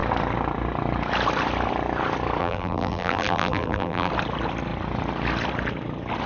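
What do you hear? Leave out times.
Outrigger (bangka) boat engine running steadily nearby, a constant low engine hum.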